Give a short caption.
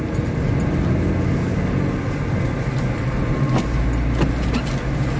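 Car engine and tyre noise, heard from inside the car as it pulls away, builds up and settles into a steady low drone while driving.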